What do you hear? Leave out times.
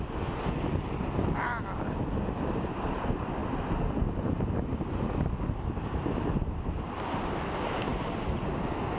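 Ocean surf breaking and washing up the shallows in a steady rush, with wind buffeting the microphone.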